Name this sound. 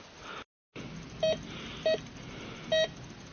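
metal detector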